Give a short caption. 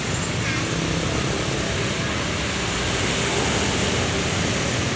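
Intercity buses' diesel engines running as they pull away at low speed: a steady, even rumble of engine and traffic noise.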